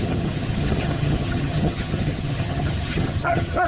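Steady low rumble of wind and skis running on packed snow, then near the end two quick, high yips from one of the towing huskies, close together.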